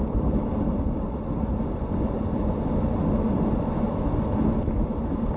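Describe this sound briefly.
Steady rush of wind on the microphone mixed with tyre and road noise from travelling fast downhill on asphalt, with a low hum running underneath.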